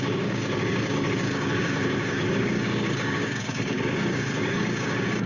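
Honda CT90's small single-cylinder four-stroke engine running steadily with its copper washer replaced, sounding a lot better.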